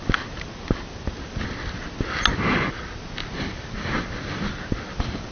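Handling noise from a body-worn camera: jacket fabric rustling against it, with a few light knocks and one sharp click about two seconds in.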